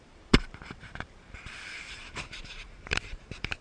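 A series of sharp clicks and knocks, the loudest about half a second in and a quick cluster near the end, with a brief hiss in the middle.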